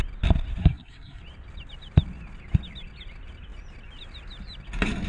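A two-week-old chick peeping in a run of short high chirps, several a second. A few dull thumps sound over it, with the loudest at the start and just before the end.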